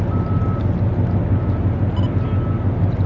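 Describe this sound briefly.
Low steady drone of a large container ship's engines passing close by.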